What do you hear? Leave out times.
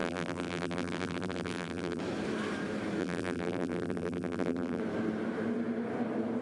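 Freight train of loaded coal hopper wagons rolling past behind an electric locomotive: a steady rumble with wheels clacking over the rail joints.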